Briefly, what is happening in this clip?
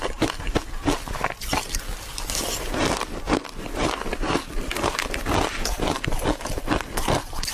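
Close-up crunching of soft shaved ice dusted with powder being bitten and chewed, a dense run of small crisp crackles with hardly a pause.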